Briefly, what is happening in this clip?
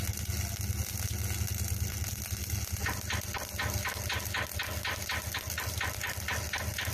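Overhead stick (electrode) arc welding on a steel hull: the arc crackling and spitting, with an engine running steadily underneath.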